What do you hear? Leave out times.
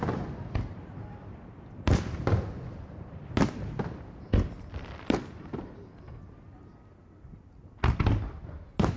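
Aerial fireworks shells bursting overhead, a long series of sharp bangs with echoing tails.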